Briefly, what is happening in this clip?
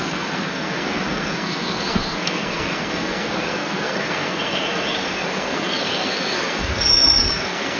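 Steady rush of river water falling.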